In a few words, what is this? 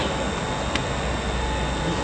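background noise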